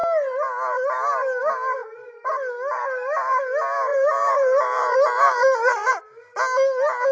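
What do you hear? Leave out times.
Husky–German shepherd mix howling and "talking" in long, wavering calls, the pitch wobbling rapidly up and down.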